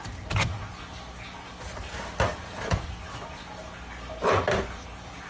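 A few scattered light knocks and clicks from handling things on a wooden cutting board, the loudest a quick double knock near the end.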